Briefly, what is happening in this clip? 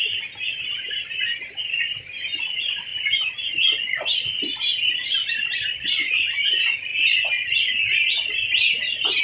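A large flock of young goslings peeping, a dense unbroken chorus of high calls.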